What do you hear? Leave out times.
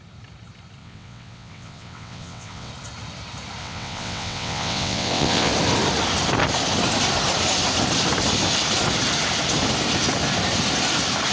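Pakistan Railways Khyber Mail passenger coaches passing close by on the next track, their wheels running on the rails.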